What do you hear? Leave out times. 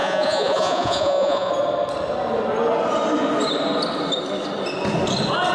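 Indoor handball game in a large sports hall: players shouting and calling to one another, with the ball knocking on the court floor now and then, all echoing in the hall.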